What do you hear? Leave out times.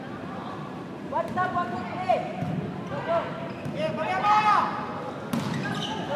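Indoor volleyball rally in a large hall.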